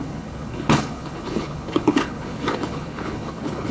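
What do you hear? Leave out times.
A pair of glitter-covered Air Jordan 1 high-top sneakers being handled, with light rustles and clicks.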